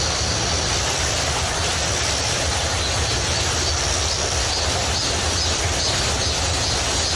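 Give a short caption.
Shallow mountain stream running over rocks: a steady rush of water with a low rumble under it, and a faint, rapidly repeated high chirping in the background.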